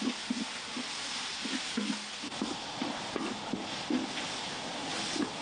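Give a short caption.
Paste frying and sizzling in hot oil in a large wok, with a spatula scraping and stirring against the metal.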